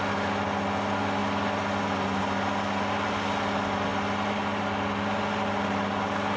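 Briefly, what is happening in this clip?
SAME Titan 190 tractor's six-cylinder diesel engine running steadily under heavy load as it pulls a two-furrow ER.MO plough through the soil.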